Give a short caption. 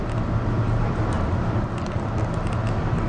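Amtrak passenger train running, heard from inside the coach: a steady low rumble with irregular light clicks and rattles.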